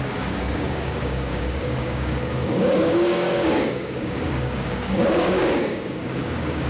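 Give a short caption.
Ford 331 stroker small-block V8 with a Holley carburetor running on an engine run stand, idling between repeated throttle blips, each a quick rise and fall in revs.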